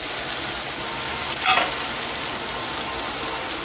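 Chopped tomatoes sizzling steadily in hot oil and fried spice masala in a metal kadai, with one sharp click about one and a half seconds in.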